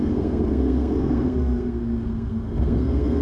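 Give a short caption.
Yamaha R1's inline-four engine under way, its pitch climbing as the throttle is opened and dropping as it is eased off, several times over.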